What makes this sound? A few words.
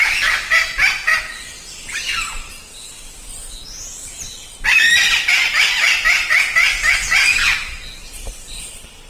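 parrot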